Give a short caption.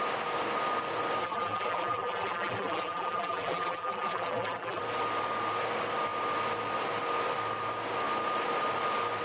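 350 cubic-inch V8 MerCruiser sterndrive running at a steady speed with the boat under way: a constant engine drone with a steady whine above it, over the rush of the churning wake.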